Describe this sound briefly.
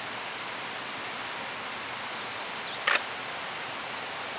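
Summer countryside ambience.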